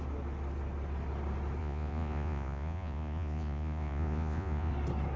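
Truck engine running steadily, a low even drone with no revving.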